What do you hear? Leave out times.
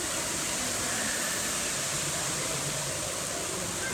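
Steady rush of flowing water pouring down a water slide's flume and along its run-out lane.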